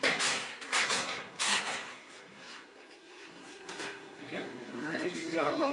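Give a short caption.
Irregular knocks, bumps and rattles of a large wooden crate being tilted and moved on a cart, coming in scattered bursts.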